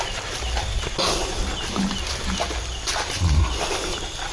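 Footsteps on a concrete path going uphill, with handling rumble on the microphone and a sharp click about a second in. Behind them a faint high chirp repeats steadily.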